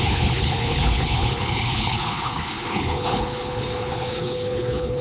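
Vacmaster shop vacuum running with a steady whine, its hose sucking leftover soybeans out of a seed drill's hopper. Right at the end the motor is switched off, and the whine starts to fall in pitch as it winds down.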